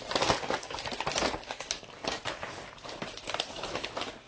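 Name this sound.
paper bag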